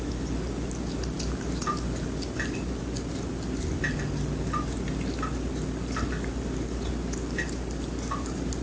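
Domestic cat chewing chicken pieces: faint, irregular wet smacks and clicks of its mouth, a few a second.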